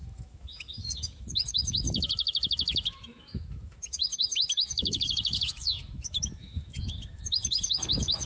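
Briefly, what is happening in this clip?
European goldfinch singing: fast, twittering trilled phrases broken by short pauses, over a low rumble.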